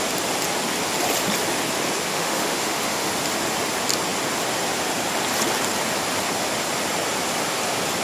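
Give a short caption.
Fast, shallow river rushing over rocks and rapids: a steady, unbroken rush of water.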